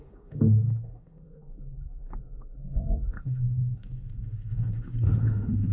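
Low underwater rumbling and bubbling, with a loud swell about half a second in and again near the end.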